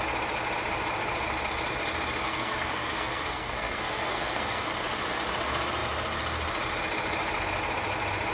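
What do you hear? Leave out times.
Garbage truck engine running steadily.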